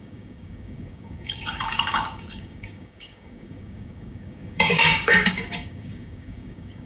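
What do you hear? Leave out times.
Kombucha ladled into a wine glass.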